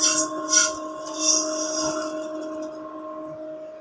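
Dry-roasted mung dal scraped and poured from a pan into an aluminium pot of rice, making three rasping, rattling sweeps of grain in the first couple of seconds. Under it a steady electric hum from the induction cooktop.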